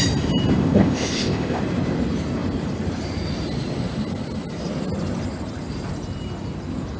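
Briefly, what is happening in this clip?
Empty railroad flat cars of a long freight train rolling past at a grade crossing.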